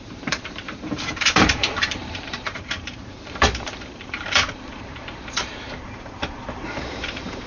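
Irregular small clicks and knocks of a metal SMA antenna connector and its lead being worked into a drilled hole in a plastic radio-transmitter case, with a few sharper knocks among them. The connector is not going fully home, a sign the hole may need to be a fraction bigger.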